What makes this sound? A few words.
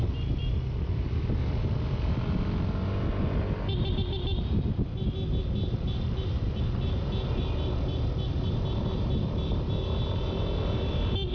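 motorcycle horn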